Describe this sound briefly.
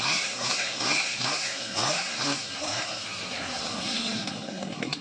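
STIHL MS 881 two-stroke chainsaw cutting through a teak log.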